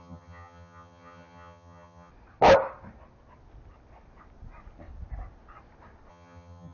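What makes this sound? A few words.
dog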